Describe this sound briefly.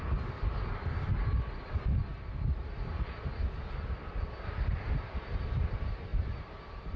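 Airbus A330-200F freighter's twin Pratt & Whitney PW4000 turbofans running at low taxi power as the jet rolls slowly past: a loud, uneven low rumble under a steady high whine.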